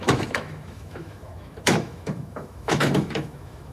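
A pair of heavy doors being unlatched and pulled open: three loud clunks with rattling, the first just after the start, the second near the middle and the last one longer, near the end.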